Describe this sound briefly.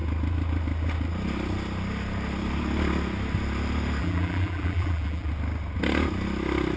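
ATV engine running under load and revving up and down as the quad climbs a dirt trail, heard from a camera mounted on the machine, with the clatter of the quad over rough ground. A single sharp knock comes late on.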